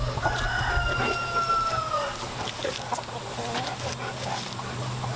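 A rooster crows once, a long drawn-out call that starts about half a second in, lasts nearly two seconds and sags slightly in pitch at the end. Chickens cluck around it.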